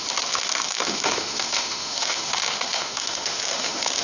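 Old popcorn kernels popping inside a foil-domed stovetop popcorn pan as it is shaken: a quick, irregular run of sharp pops mixed with crinkling of the foil.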